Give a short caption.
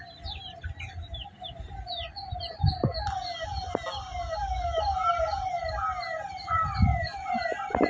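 Domestic hens clucking and chicks peeping while they forage.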